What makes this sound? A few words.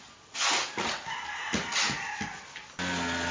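pocket bike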